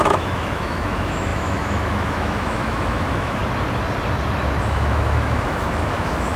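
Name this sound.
ambient noise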